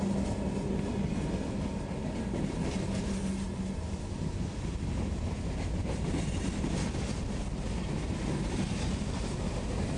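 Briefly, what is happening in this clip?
Empty open-top freight cars of a long train rolling past close by: a steady rumble and clatter of steel wheels on the rails, with low droning tones that come and go.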